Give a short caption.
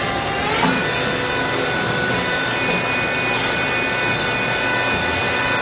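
Puma 6G CNC lathe and its auto loader running: a steady machine noise with several steady whines.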